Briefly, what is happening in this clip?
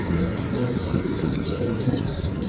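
RC model plane flying high overhead.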